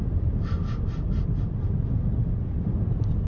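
Steady low road rumble inside the cabin of a Ford Mustang Mach-E GT Performance, an electric car, at highway speed. With no engine running, the sound is tyre and road noise as the car slows from about 85 to 74 mph.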